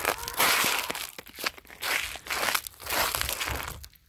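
Snow crunching in several irregular bursts, like feet or hands pressing into packed snow.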